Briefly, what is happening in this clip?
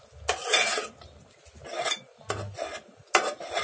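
A long steel spoon stirring thick cooked urad dal in a pressure cooker, knocking and scraping against the metal sides and bottom in irregular strokes.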